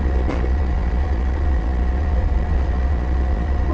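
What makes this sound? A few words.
hum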